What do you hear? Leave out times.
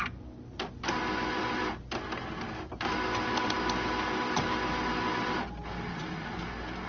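Epson inkjet printer running its power-on initialisation: a few sharp mechanical clicks.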